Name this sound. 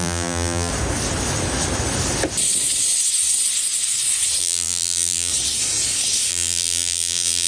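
pressure cooker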